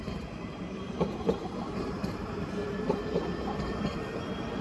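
Alstom Citadis 305 tram passing, its running noise growing louder, with a steady hum and a few sharp clacks from the wheels on the rails.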